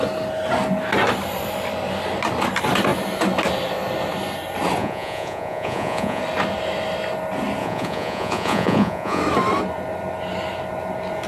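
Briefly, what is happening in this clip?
Large-format printer at work.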